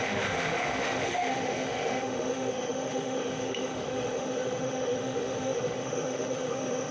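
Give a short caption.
Milling machine running as an end mill finishes a light pass around a driveshaft yoke's outside diameter.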